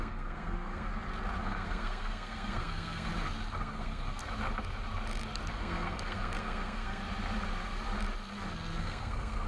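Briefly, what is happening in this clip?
Ford Fiesta R5 rally car's turbocharged 1.6-litre four-cylinder engine, driven hard, revving up and dropping again and again through quick gear changes. It is heard from a camera mounted on the outside of the car, over steady road and wind noise.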